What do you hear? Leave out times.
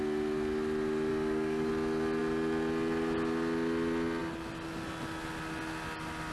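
TVS Apache RTR 200's single-cylinder engine pulling hard at highway speed under wind rush, accelerating steadily.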